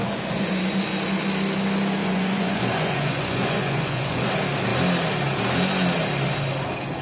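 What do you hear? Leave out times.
Honda C90's single-cylinder four-stroke engine running, its throttle opened by hand several times so the revs rise and fall. It runs again now that a broken wire carrying current from the ignition coil to the CDI has been spliced.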